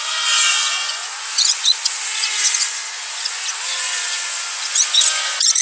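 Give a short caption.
Bicycles being handled: scattered sharp metallic clicks.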